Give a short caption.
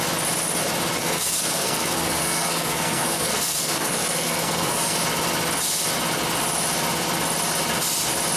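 Wilcom AutoTuft TM3040 tufting machine with its Mk3 pneumatic head running, a fast continuous mechanical chatter as it punches yarn into the backing.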